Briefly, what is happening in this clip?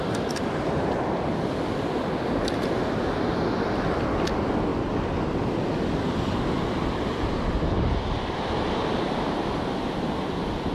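Gulf surf breaking and washing up a sandy beach, with wind buffeting the microphone.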